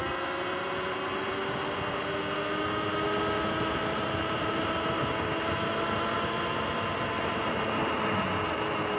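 Sur-Ron electric dirt bike under way, its electric motor whining in several steady tones that climb slowly as it gathers speed over the first half and then ease a little, over a constant rush of wind and tyre noise.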